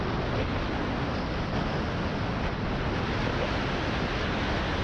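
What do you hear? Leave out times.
Wind rushing over the camera microphone as a skier runs downhill at speed, mixed with skis sliding over groomed snow.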